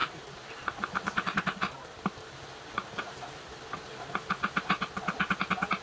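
Kitchen knife chopping ginger on a wooden cutting board: quick runs of sharp taps, about six a second, one run about a second in and another from about four and a half seconds to near the end.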